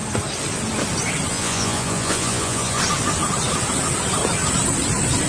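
Savanna bush ambience: insects with a steady high-pitched buzz, and a faint rapid ticking call that comes in about one and a half seconds in and fades out before the end, over a soft noisy background.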